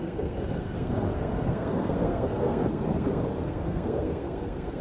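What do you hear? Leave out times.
Wind buffeting the microphone in uneven gusts, over the faint, slightly wavering drone of a radio-controlled Edge 330 aerobatic model airplane's motor and propeller flying high overhead.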